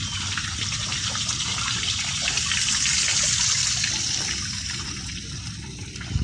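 A steady rushing, hissing noise that starts abruptly, swells about two and a half seconds in, then eases off toward the end.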